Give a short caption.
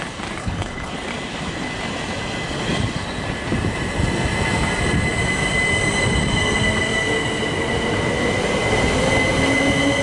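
Southern Class 377 Electrostar electric multiple unit pulling out and accelerating away, its traction motors giving a whine that rises steadily in pitch, over the running noise of the wheels on the track as the carriages pass.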